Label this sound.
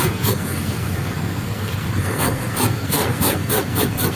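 pencil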